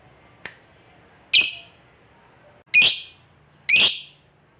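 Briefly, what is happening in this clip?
Lovebird giving a long, very fast chattering trill.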